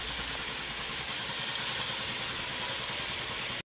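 Steady background noise with a low rumble like an engine running, which fades a little after the first second and cuts off abruptly to silence just before the end.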